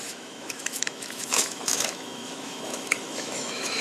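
Paper taco wrapper and a hot sauce packet crinkling as they are handled: a few short, faint crackles, then denser crinkling near the end.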